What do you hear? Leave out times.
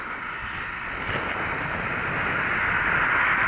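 Steady rushing wind and ride noise on a bicycle-mounted camera.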